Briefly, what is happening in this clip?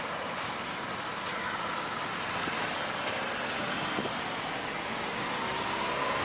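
Road traffic: cars and a truck driving past.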